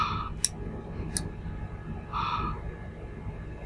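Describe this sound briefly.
Computer mouse clicking: about half a dozen sharp single clicks at irregular intervals.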